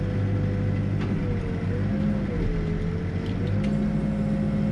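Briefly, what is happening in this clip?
New Holland B95 backhoe loader's diesel engine running steadily, heard from inside the cab while it digs. The engine's pitch sags and recovers several times as the boom and bucket load it.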